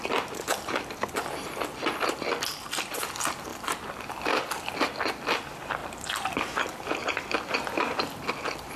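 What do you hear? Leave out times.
Close-miked crunching, biting and chewing of crispy fried hot chicken tenders and a fried chicken sandwich: a steady stream of irregular sharp crunches and wet mouth sounds.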